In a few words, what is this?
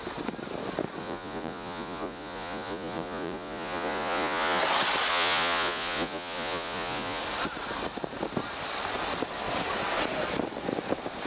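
car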